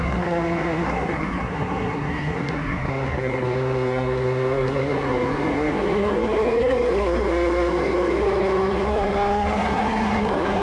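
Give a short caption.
600cc supersport race motorcycle engine at racing revs, heard from on board.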